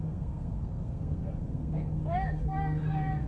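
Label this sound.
shouting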